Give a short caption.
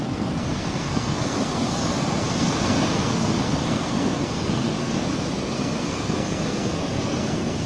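Sea surf on a sandy beach: waves breaking and their swash running up and draining back over the sand in a continuous rush.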